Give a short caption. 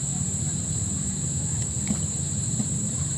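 Steady high-pitched insect chorus over a low steady hum.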